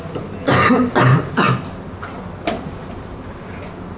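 A person coughing three times in quick succession, followed about a second later by a single sharp click.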